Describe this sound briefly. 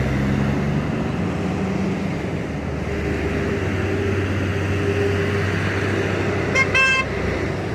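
Traffic on a mountain hairpin bend: a loaded multi-axle lorry's diesel engine running at low revs, growing louder as it comes round toward the listener, with cars passing.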